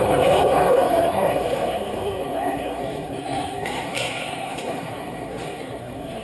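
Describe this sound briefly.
Indistinct voices of players and spectators echoing in a large ice rink.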